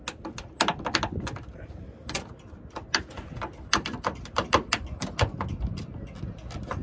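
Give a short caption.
Sharp, irregular clicks and snaps as a Honda Civic hatchback's roof rain gutter trim is pried up out of its channel, over a low background rumble.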